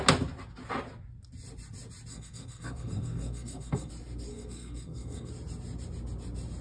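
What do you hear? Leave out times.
Soft pastel stick scratching across watercolour paper in quick short strokes as grasses are drawn.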